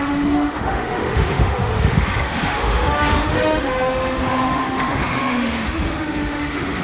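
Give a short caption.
Historic Formula 1 cars with Cosworth 3.0-litre V8 engines running on the circuit, the engines rising and falling in pitch as they accelerate and shift through the gears. More than one car is heard at a time.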